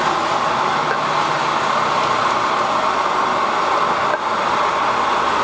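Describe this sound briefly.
Steady roadside traffic noise.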